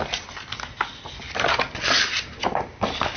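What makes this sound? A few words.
paper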